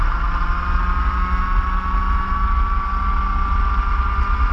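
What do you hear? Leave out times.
Go-kart engine at racing speed, heard onboard. Its pitch climbs slowly along the straights and drops sharply as the kart slows for corners.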